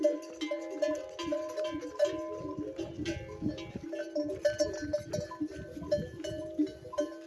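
Metal bells on a walking camel herd clanking irregularly, several bells of different pitches ringing over one another.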